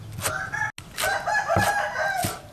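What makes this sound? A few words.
cleaver chopping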